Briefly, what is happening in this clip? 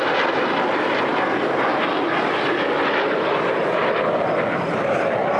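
Jet noise from a BAE Hawk T1 flying past.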